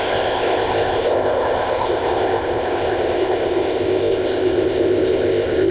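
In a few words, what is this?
jet airliner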